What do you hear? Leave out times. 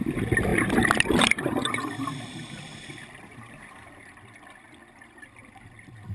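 Scuba diver breathing through a regulator underwater.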